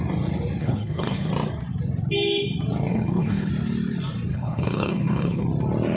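Motorcycle engine idling close by in street traffic, a steady low rumble, with a short horn beep about two and a half seconds in. Voices in the background.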